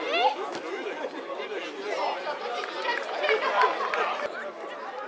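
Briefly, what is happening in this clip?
Many overlapping voices of players and spectators chattering and shouting at a youth football match.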